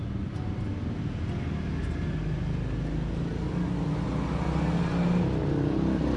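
Motor vehicle engine running close by on the road, growing louder about four seconds in, then dropping in pitch near the end as it passes.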